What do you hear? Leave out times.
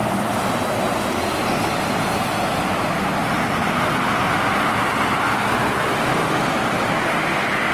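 Two-tone German fire-engine siren (Martinshorn), high and low notes alternating, with two sirens overlapping.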